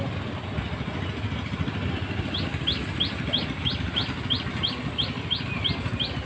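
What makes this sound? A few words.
bird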